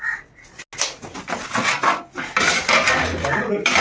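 Ceramic floor tiles clattering and scraping against each other and the work surface as they are handled, with many sharp clicks and knocks over a scraping rasp.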